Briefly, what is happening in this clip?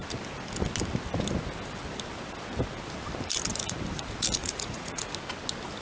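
Hard plastic dust-case parts of a SANYO SC-X12J vacuum cleaner being handled and set down on newspaper: scattered sharp clicks and light clatter.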